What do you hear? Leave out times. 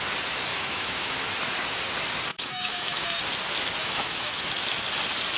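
Butter and oil sizzling in a frying pan over a campfire, a steady crackling hiss.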